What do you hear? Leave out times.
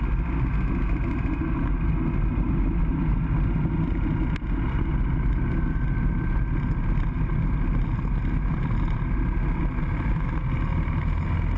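Motorcycle engine running at road speed, heard from on the rider's own bike together with heavy wind rush.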